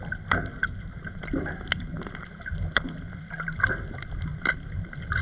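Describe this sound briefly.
Underwater sound picked up by a GoPro in its housing below a pier: a low rumble of moving water with frequent irregular clicks and crackles.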